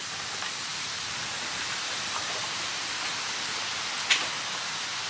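Steady outdoor background hiss with a few faint ticks and one sharper click about four seconds in.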